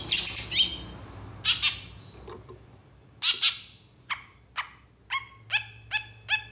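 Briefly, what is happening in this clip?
Long-tailed shrike singing vigorously: harsh chattering bursts alternate with runs of quick clipped notes and rising and falling warbled phrases, over a faint low hum.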